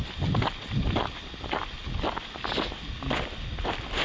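Footsteps crunching on a thin layer of snow over a leaf-strewn trail, about two steps a second, with a low rumble of wind or handling on the camera microphone.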